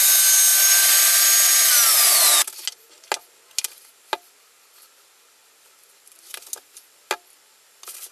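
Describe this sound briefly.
Table saw running and cutting Sapele hardwood: a loud steady whir with a high motor whine that dips slightly in pitch as the blade takes the wood.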